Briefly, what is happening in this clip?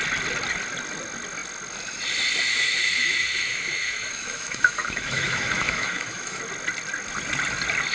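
Scuba regulator breathing heard underwater.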